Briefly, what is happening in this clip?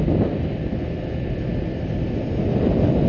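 Loud, irregular low rumble of wind buffeting an action camera's microphone on an open boat.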